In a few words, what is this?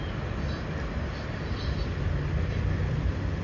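traffic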